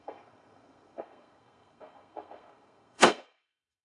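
A single shot from a Zastava M70 NPAP AK-pattern rifle in 7.62×39 mm, a sharp crack about three seconds in that cuts off abruptly, preceded by a few faint clicks.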